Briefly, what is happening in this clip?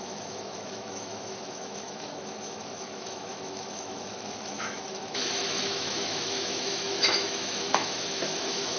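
A metal spoon stirring and scraping through a bubbling milk mixture in a non-stick pan.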